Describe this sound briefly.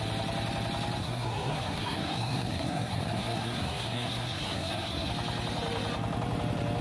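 Belt-driven sawmill circular saw ripping wooden planks, with the diesel engine that drives it running steadily underneath.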